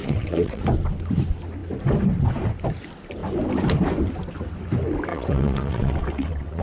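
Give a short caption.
Water slapping and splashing against the side of a small boat, with wind on the microphone; a hooked fish splashes at the surface beside the hull.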